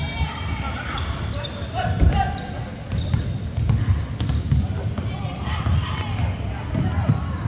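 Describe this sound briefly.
Basketball game sounds in a large gym: a basketball bouncing on the court again and again, among the voices of spectators and players.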